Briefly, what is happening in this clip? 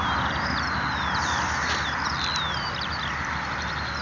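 A large flock of birds calling over a field, many short high falling calls overlapping, over a steady background hiss.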